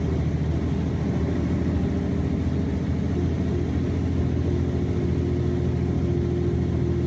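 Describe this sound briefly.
Mercedes-Benz O305 city bus with its OM707 diesel engine, heard from inside the passenger cabin while under way: a steady low drone with engine notes that rise and fall as the bus speeds up and eases off.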